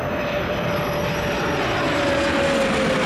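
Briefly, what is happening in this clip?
Turbofan engines of a twin rear-engine business jet on landing approach, passing overhead. The engine whine grows louder.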